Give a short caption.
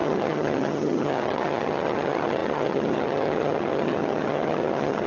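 Rough storm surf breaking and washing up a sandy beach in strong wind: a steady, dense rush of breaking waves and wind.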